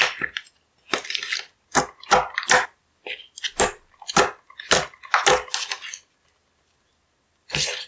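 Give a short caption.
Hands kneading, stretching and pressing down on clear slime, giving rapid sticky crackles and pops.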